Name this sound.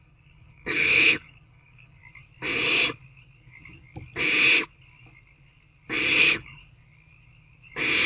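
barn owlet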